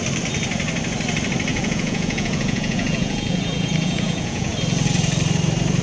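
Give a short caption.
Car horns honking several times over steady traffic noise and the voices of a roadside crowd, as cars drive slowly past.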